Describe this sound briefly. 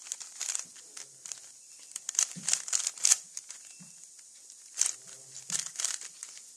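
Plastic clicking and clacking of a stickerless 3x3 Rubik's cube as its layers are turned by hand, in irregular flurries of quick turns with short pauses between them.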